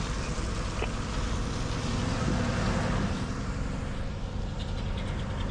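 Diesel engine of a road-train truck running as the truck moves slowly, heard from inside the cab, with a steady low rumble.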